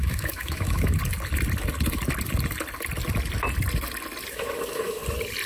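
Spring-fed stone fountain (çeşme) with water trickling and running steadily, with one short click about three and a half seconds in.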